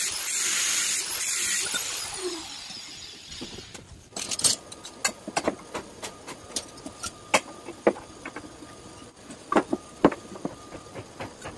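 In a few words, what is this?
angle grinder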